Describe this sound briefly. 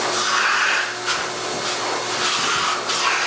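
Motor of a hand-held air hose running steadily with a strong rush of air, as the nozzle is pointed at a Lakeland Terrier; it surges louder and softer again and again.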